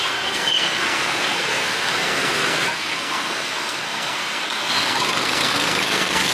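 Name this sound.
ambient noise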